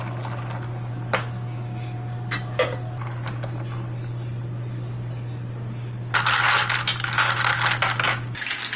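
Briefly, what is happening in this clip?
Kitchen sounds of an iced latte being made.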